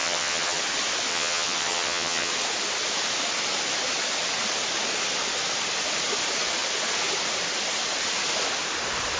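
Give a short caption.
Waterfall splashing into a rock pool.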